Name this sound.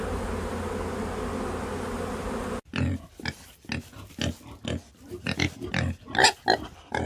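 animal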